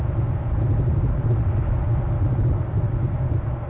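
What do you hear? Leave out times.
A steady low rumble with a hiss above it, dipping slightly in level now and then.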